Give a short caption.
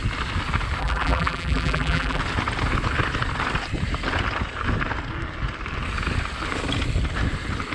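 Wind buffeting the microphone over mountain bike tyres rolling fast on a dirt trail, with frequent short knocks and rattles from the bike over rough ground.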